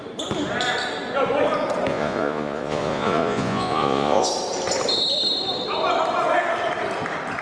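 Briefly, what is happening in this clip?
Indoor basketball game: a basketball bouncing on the hardwood court and players calling out, echoing in a large, mostly empty gym.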